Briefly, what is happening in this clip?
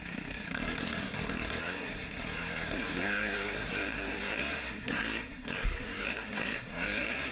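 Dirt bike engine running and revving up and down as the bike is ridden over rough ground, with frequent knocks and rattles from the bike over the bumps.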